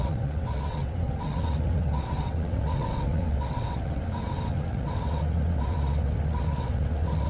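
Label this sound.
forklift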